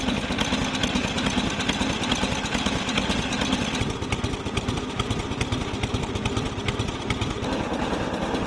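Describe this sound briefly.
1948 Indian Chief's side-valve V-twin engine ticking over at a steady idle, brought back to running after 40 years laid up.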